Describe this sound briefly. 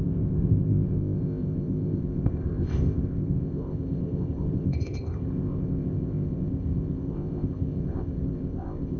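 Steady, loud cabin noise of a jet airliner in flight, a deep even rumble of engines and airflow heard from a window seat.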